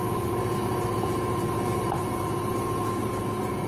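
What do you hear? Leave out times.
KitchenAid stand mixer running steadily, its wire whisk beating stiffly whipped egg whites as the yolks are mixed in for a batter.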